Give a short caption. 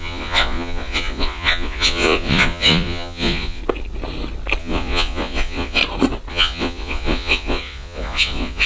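Close-miked chewing of braised pork belly: a dense, uneven run of short, wet mouth clicks and smacks as the soft, fatty meat is bitten and chewed.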